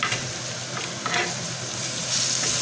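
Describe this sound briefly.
Sliced onions and curry leaves sizzling in hot oil in an earthen clay pot while they are sautéed, with a steady hiss. A metal spoon stirring them scrapes and clicks against the clay.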